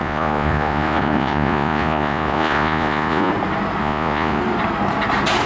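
Truck engine running steadily under a truck-mounted hydraulic grapple loader, with several clattering crashes and scrapes as the grapple drops roadside debris and brush into the steel dump body, the loudest about a second in and another near the end.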